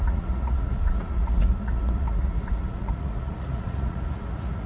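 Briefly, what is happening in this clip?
Car cabin noise while driving slowly: a steady low rumble with a faint steady whine and scattered light ticks.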